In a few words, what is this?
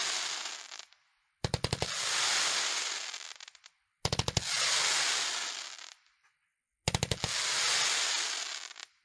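firework cake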